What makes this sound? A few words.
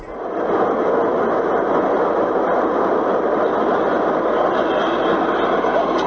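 vehicle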